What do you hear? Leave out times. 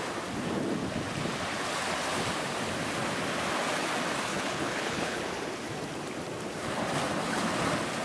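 Small waves breaking and washing up a shelly sand beach.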